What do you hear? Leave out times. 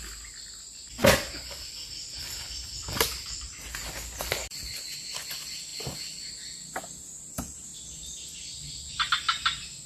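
Wood being chopped and knocked in irregular strokes.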